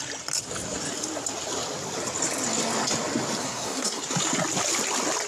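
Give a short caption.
Seawater washing and splashing over shoreline rocks, with frequent short sharp splashes.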